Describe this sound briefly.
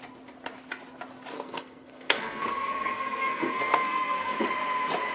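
Cardboard toy box with a plastic window being handled, with light taps and clicks.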